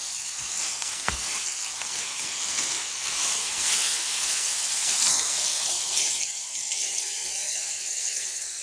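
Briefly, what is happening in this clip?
Water running and splashing: a steady hiss with scattered small splashes.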